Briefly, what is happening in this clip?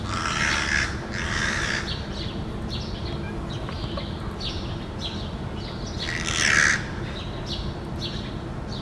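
Crows cawing in short runs.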